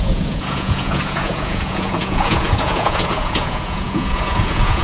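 Wind rumbling on the microphone aboard an open fishing boat, with a steady hum coming in about half a second in and a few sharp clicks in the middle.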